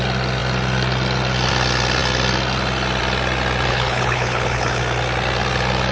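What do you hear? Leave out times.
Powertrac Euro 50 tractor's diesel engine running steadily under heavy load, hauling a fully loaded trolley up a sandy track.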